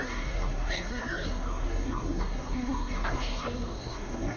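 African wild dog pups giving faint, scattered squeaks and short whines.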